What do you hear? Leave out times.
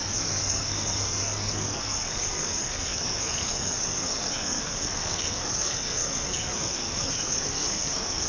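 Late-summer chorus of insects.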